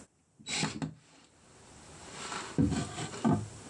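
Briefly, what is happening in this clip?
Wooden strips and a plywood spacer knocking and scraping against the inside of a wooden cabinet carcass as they are set in place: a handful of separate knocks and rubs.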